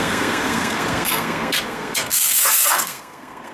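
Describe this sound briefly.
Cordless power tool run in a series of short bursts, its motor whining up and down each time, as it undoes the bolts of a steel motorcycle crate frame. Street traffic passes before and after.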